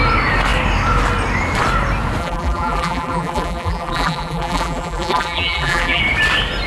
Kopperpahler Allee, Kronshagen, Deutschland - Binaural evening walk
Evening walk, mostly quiet neighborhood, some traffic noise on the street, a train passing by, lots of birds, some other pedestrians and bicycles, unavoidable steps and breathing. Sony PCM-A10 recorder, Soundman OKM II Klassik mics with furry earmuffs as wind protection.
Schleswig-Holstein, Deutschland